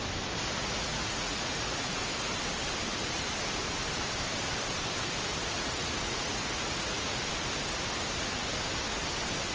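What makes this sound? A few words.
static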